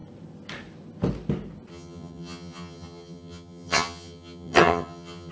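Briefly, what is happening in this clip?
Wooden rolling pin rolling out sugar fondant on a wooden board, with about five sharp knocks of wood on wood.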